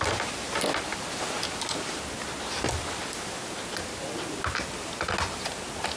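Irregular sharp clicks and taps of a small screwdriver working the last two screen-bezel screws into an Acer Aspire 5552G laptop's plastic lid.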